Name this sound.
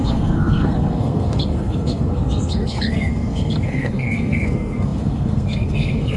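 birds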